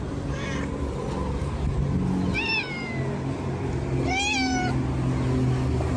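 Hungry stray cat meowing three times: a faint short meow, then two louder meows that rise and fall in pitch.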